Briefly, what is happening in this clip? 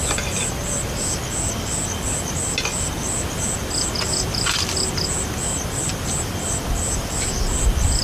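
Night insects chirping.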